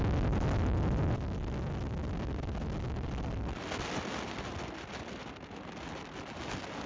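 Strong wind buffeting the microphone, a deep steady rumble. About three and a half seconds in it drops to a thinner, hissier wind noise.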